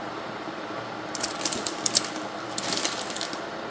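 Plastic food packets crinkling and rustling as a hand rummages through a pantry drawer, with a bag of dried fusilli pasta rattling as it is lifted out. The crackling comes in a cluster of sharp bursts between about one and three seconds in, over a steady low hiss.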